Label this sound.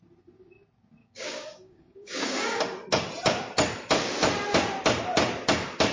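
hammer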